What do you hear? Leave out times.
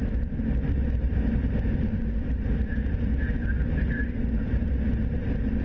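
Steady in-cab drone of a 2012 John Deere S680 combine running under load while harvesting corn with its 12-row 612C corn head.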